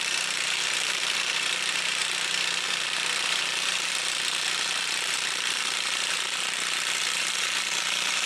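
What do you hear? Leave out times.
Cub Cadet garden tractor's engine running hard under load, pulling a weight-transfer sled.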